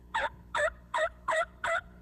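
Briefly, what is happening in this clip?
Hen turkey yelps from a hunter's turkey call.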